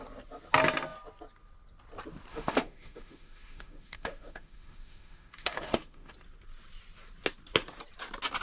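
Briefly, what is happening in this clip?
Metal spoons and forks scraping and clinking against cooking pots and plates as fried fish and rice are dished out, in irregular clinks and scrapes.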